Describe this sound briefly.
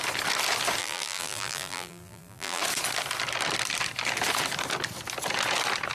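Sheets of paper rustling in the wind: irregular crinkly rustling that swells and fades in uneven waves.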